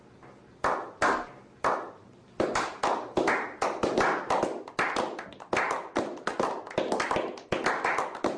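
A small group of people slow-clapping. It starts as single claps about a second apart, and from about two and a half seconds in more hands join and the clapping quickens into steady applause.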